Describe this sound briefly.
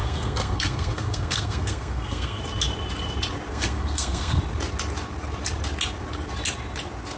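Close-up mouth sounds of a person eating rice and curry: chewing with scattered wet clicks and smacks, over a steady low rumble.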